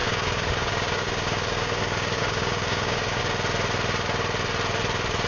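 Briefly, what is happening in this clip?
Small engine of a homemade minitractor idling steadily, its pitch and level holding even throughout.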